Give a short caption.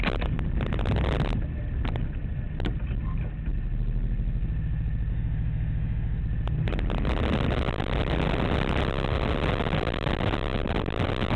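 Open-wheel Malibu Grand Prix race car's engine heard from a camera on the car.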